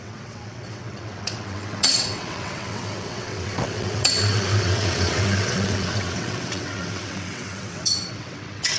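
Metal parts clinking as a cast metal cover housing is handled and fitted against an engine block: about five sharp clinks with a short ring, the loudest one and a half and four seconds in, over a steady low hum.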